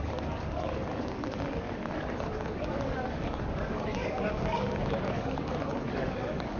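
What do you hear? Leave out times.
Busy pedestrian street: indistinct chatter of passers-by and footsteps on wet paving stones.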